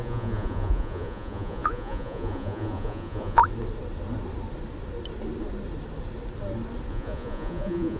Taizoin, zen garden, Kyoto - chōzubachi, bamboo tube, water drops